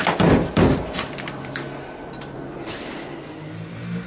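Sharp knocks and clatter: a handful of hits in the first second, the loudest two about a third of a second apart, then a few lighter taps and clicks.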